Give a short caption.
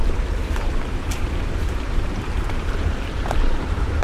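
Footsteps along a grassy path of stone slabs, heard as scattered sharp ticks over a steady low rumble and hiss.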